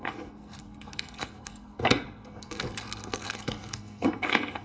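A tarot deck being shuffled by hand: a run of quick papery clicks and slaps, thickest about two seconds in and again a little after four seconds.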